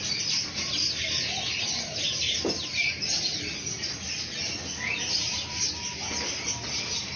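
Many caged songbirds chirping and twittering at once: a dense chorus of short, high chirps and quick trills overlapping one another.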